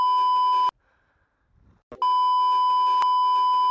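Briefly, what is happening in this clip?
Two loud, steady censor bleeps.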